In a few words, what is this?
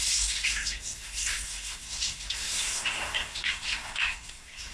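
shower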